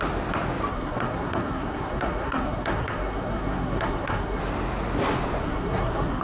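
Chalk writing on a blackboard: irregular sharp taps and short scrapes as each letter is formed, about two or three a second, with one longer scratch about five seconds in.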